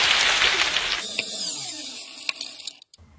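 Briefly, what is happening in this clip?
LEGO electric motors and gear trains whirring at high speed in a run of short clips, each starting and cutting off abruptly.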